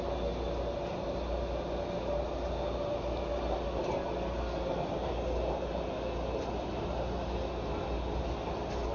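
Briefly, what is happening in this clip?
Washington Metro railcar running at speed, heard from inside the car.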